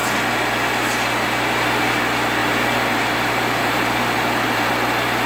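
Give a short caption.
Vibratory bowl feeder running: a steady hum from its vibrating drive under a dense, continuous rattle of hinge corner keys being shaken around the stainless bowl and out along the feed track, with scattered sharper clicks.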